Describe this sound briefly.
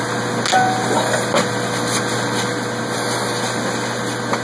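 1921 Singer Model 66 sewing machine turned by hand at its handwheel, its needle and feed mechanism clicking steadily as it stitches through six layers of denim.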